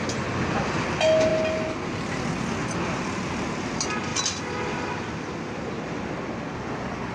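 Steady background noise around an engine being repaired, with a short ringing tone about a second in and a few light metallic clinks of hand tools on the diesel engine a little before four and a half seconds in.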